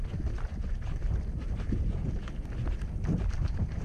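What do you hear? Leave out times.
Wind buffeting an action camera's microphone, with a hardtail mountain bike rattling and knocking over stone paving in many short, irregular clatters.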